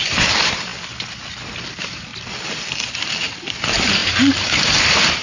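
Beet leaves and stalks rustling and crackling as hands grip and pull a beet plant right beside the microphone, with louder bursts about half a second in and again from about four to five seconds in.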